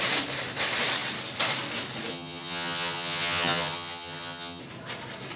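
Thin plastic bags crinkling and rustling as they are pulled on over conditioner-coated hair and tugged into place, with sharper crackles about one and a half and three and a half seconds in.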